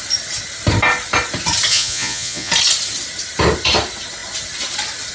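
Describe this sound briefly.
Kitchen tap running into a sink while a loaf pan is washed by hand.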